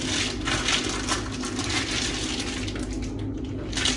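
Plastic-wrapped pork roast package crinkling as it is handled while its juices are drained off. It comes as faint, irregular rustles, loudest about a second in and again near the end.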